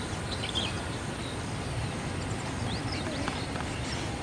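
Open-air riverbank ambience: a steady low background rumble with a few faint, short high chirps scattered through it.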